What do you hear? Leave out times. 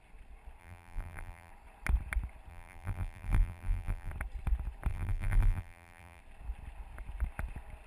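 Mountain bike riding over a rough dirt and gravel forest road.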